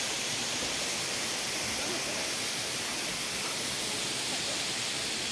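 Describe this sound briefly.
Steady rushing hiss of a mountain stream's flowing water.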